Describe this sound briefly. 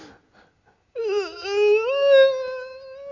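A man crying. First come short sobbing gasps and sniffs.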